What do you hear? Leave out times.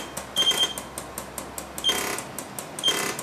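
Pneumatic robot arm's air valves and actuators working as the arm moves a heavy weight at its tip.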